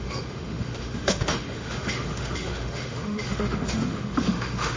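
Dishes and cutlery clinking in a few sharp knocks over a steady low hum, as at a busy eatery counter.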